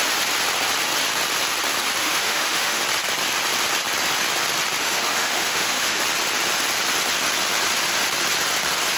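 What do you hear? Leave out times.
Strings of firecrackers going off on the pavement in a dense, unbroken crackle of rapid bangs.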